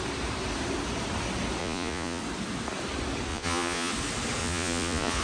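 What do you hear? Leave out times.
Steady, even rushing background noise, with no distinct events.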